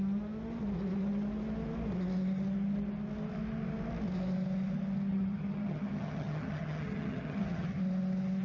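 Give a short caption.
Rally car engine heard from inside the car, running hard and rising and falling in pitch as it revs up and drops back.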